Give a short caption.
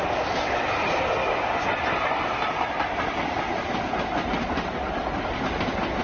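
Third-rail slam-door electric train passing close at speed, its wheels clattering over the rail joints.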